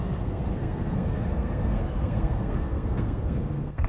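Steady rumble and hiss of passing road traffic, with a couple of sharp knocks near the end.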